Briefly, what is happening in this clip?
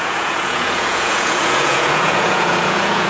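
DAF XF 106 truck with a 530 hp engine running as it manoeuvres slowly, heard from inside the cab as a steady noise.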